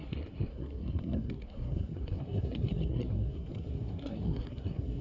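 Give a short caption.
Lapierre Froggy 518 mountain bike rolling fast down a dirt trail: a steady rumble of tyres on dirt, with frequent knocks and clatter from the bike over bumps.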